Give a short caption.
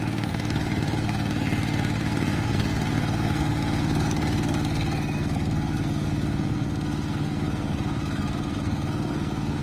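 Kubota two-wheel walking tractor's single-cylinder diesel engine running steadily under load while ploughing mud, growing louder.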